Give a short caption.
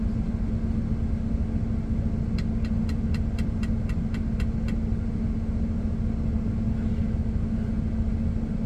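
Steady low rumble of an idling truck engine heard inside the cab, with a constant hum.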